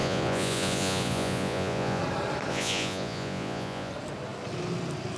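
Steady background ambience of hiss and low hum that slowly fades, with a brief hiss about half a second in and two sharp clicks in quick succession a little after the middle.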